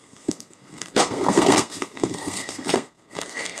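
Cardboard shipping box being opened by hand: packaging tears and crinkles loudly about a second in, followed by lighter rustling and handling as it is pulled open.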